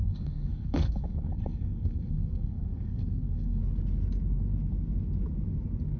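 Steady low rumble of a car moving, heard inside the cabin: engine and tyre noise. A brief sharp knock about half a second in.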